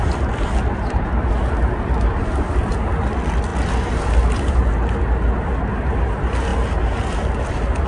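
Steady outdoor background noise: a low, fluctuating rumble with a hiss over it, with no distinct events.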